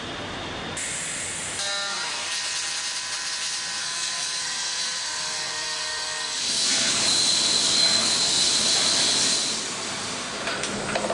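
Robotic welding cell running on a motorcycle frame line: a steady hiss with a stack of steady machine tones. About six and a half seconds in, a louder hiss with a high whine sets in for about three seconds.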